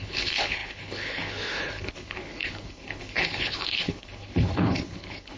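A cat chewing raw zucchini, with irregular wet crunches and smacks. A single dull thump comes about three quarters of the way through.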